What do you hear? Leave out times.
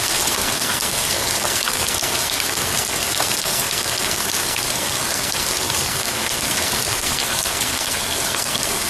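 Steady rain falling: an even hiss with many individual drops ticking sharply on a surface.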